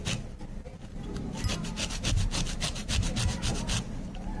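Orange peel being grated on a metal hand grater: quick rasping strokes, about four or five a second, after a lull of about a second near the start, stopping shortly before the end.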